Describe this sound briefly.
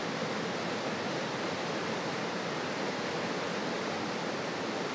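Spring-fed river water rushing and cascading over boulders in small rapids, a steady, even rush with no breaks.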